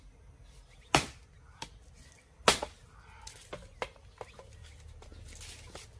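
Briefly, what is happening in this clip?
Axe chopping and splitting dry wooden planks.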